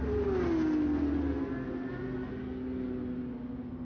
Scratchers Ln, West Kingsdown, Longfield, UK - British Superbikes 2005 ... FP1 ...
British Superbikes 2005 ... FP1 ... Audio Technica one point mic ...
26 March 2005